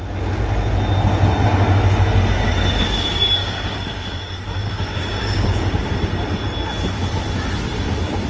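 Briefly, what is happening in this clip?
Locomotive-hauled passenger train running past along the platform.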